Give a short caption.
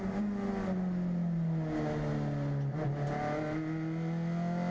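Race car engine heard from inside the cabin.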